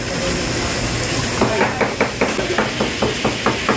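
Cleaver chopping raw meat on a plastic cutting board: a quick, even run of strokes, about five a second, starting about one and a half seconds in, over a steady rush of kitchen ventilation.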